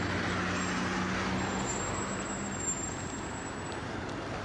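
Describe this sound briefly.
Street traffic: a motor vehicle's engine drone and tyre noise close by.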